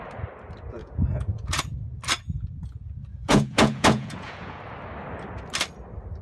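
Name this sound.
machine gun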